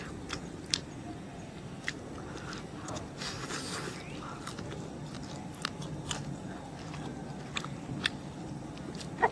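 Close-up eating sounds of a person biting and chewing braised-then-roasted beef hoof, gnawing the meat off the leg bone, with scattered sharp clicks throughout.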